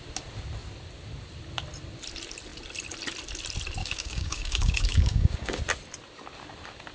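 Water poured from a plastic bottle into a metal pot holding a piece of raw pork, splashing and filling for about three and a half seconds, starting about two seconds in. A few short clicks come before and just after the pour.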